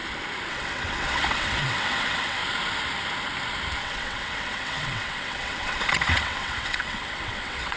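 Whitewater rapids rushing steadily around a kayak. A sharp knock comes about two-thirds of the way through, with a couple of lighter knocks after it.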